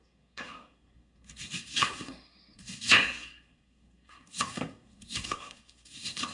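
Kitchen knife cutting through an onion in about seven crisp strokes at an uneven pace, the loudest about two and a half seconds in.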